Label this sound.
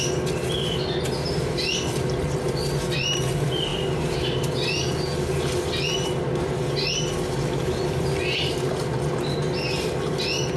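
canary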